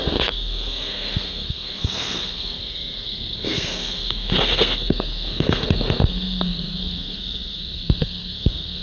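Scattered sharp clicks and knocks, with a dense run of them between about four and six seconds in and two more near the end, over a steady faint high-pitched whine.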